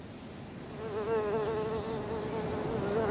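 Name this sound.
flying insect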